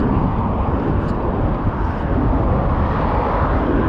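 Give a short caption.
Steady rush of wind and road noise while riding a bicycle along a city street, with car traffic around.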